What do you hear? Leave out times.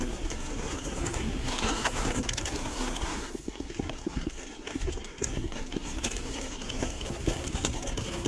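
Mountain bike rolling downhill over a rough, rocky dirt road: steady tyre noise on the loose surface, with frequent clicks and rattles from the bike as it is shaken.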